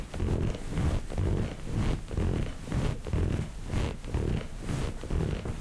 Person standing up, sitting down and rocking on leather couch. Leather stretching and squeaking. Can be used for foley and movements across materials and leather. Recorded with a zoom H6 recorder/ microphone on stereo. Recorded in South Africa Centurion Southdowns estate. This was recorded for my college sound assignment.